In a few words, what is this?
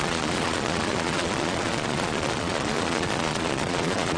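wind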